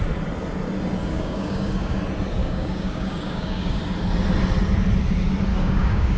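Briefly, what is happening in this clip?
Steady vehicle engine and road noise, slowly growing louder.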